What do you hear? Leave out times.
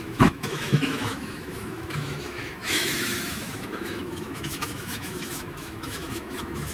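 Gloved hands rubbing and working over a white-painted wooden step stool, with scattered light clicks and a few knocks of the wood against the workbench.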